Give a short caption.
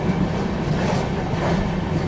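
Express train running over a long river bridge, heard from an open coach door.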